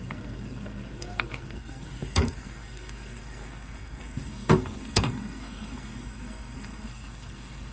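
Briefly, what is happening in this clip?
Egg mixture sizzling in an oiled rectangular rolled-omelette pan, with sharp knocks now and then from a wooden spatula tapping and pushing against the pan as the omelette is rolled.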